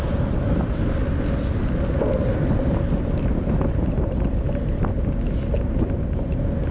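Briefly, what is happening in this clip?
Wind rushing over the microphone of a camera riding along on a bicycle, over a steady low rumble and hum from rolling along the path, with scattered small knocks and rattles.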